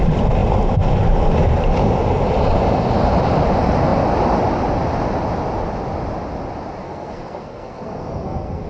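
A steady rush of ocean water noise, with no tune in it, slowly fading out from about halfway through.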